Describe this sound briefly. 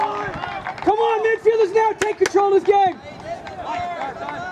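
Several people shouting at once.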